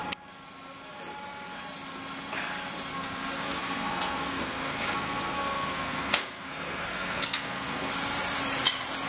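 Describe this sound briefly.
Heavy truck diesel engine running steadily with a pitched hum.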